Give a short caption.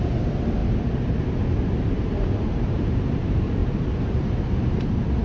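Steady low roar of water pouring over a dam spillway, with a few faint scattered clicks.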